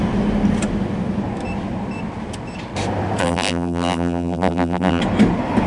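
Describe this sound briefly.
Gas pump keypad beeping as its buttons are pressed: about eight short, high beeps on one pitch.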